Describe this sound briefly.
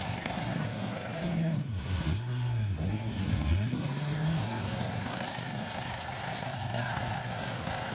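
Ford 429 big-block V8 in a mud buggy working hard under load, its revs dropping sharply and climbing again several times as it churns through deep mud.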